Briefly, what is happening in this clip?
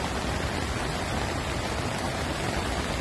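Heavy rain falling steadily, an even hiss throughout.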